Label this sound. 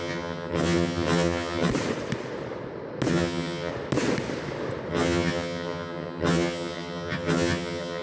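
fireworks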